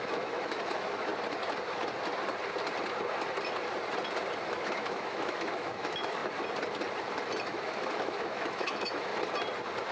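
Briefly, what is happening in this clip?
1883 Hunslet narrow-gauge steam locomotive and its train on the move, heard from the footplate and tender: a steady running noise of wheels on rail with a clickety-clack rattle.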